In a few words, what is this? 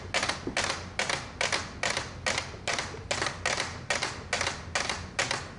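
clicking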